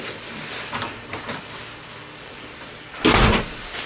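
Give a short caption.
Several knocks and thumps of doors and cupboard doors being opened and closed.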